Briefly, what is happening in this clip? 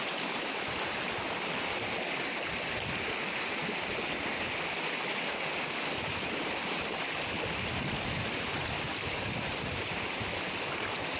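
Shallow rocky river rushing over stones, a steady wash of water noise.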